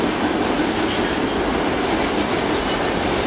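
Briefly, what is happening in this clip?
Freight wagons of a container train rolling past, a steady loud rumble of steel wheels on the rails with a running clickety-clack from the wheels.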